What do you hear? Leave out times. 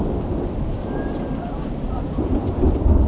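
Heavy rain with rolling thunder.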